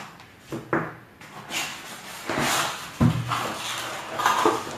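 A small cardboard box being opened: a knife slitting the packing tape, then the cardboard flaps pulled open and the plastic wrapping on the filament spool inside handled. The result is a run of knocks, scrapes and rustles, with sharp knocks at the start, about a second in and about three seconds in.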